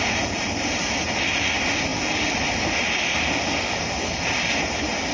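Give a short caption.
Handheld blowtorch flame hissing steadily against a stainless steel 3D printer nozzle, heating it red hot to burn off the built-up plastic.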